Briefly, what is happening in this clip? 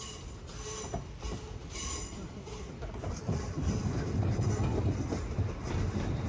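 A train passing.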